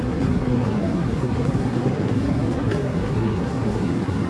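Steady, low road and engine noise inside the cabin of a car driving along a freeway.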